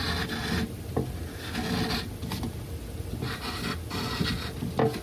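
Graphite pencil drawing on paper: faint scratching in three short passes of strokes, with a couple of brief clicks near the end.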